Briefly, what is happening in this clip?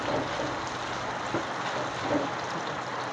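Chopped ginger, lemongrass, garlic and shallots sizzling steadily in hot oil, frying until they turn golden, with a few faint clicks.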